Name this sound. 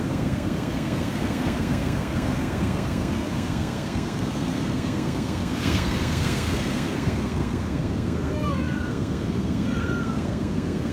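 puppy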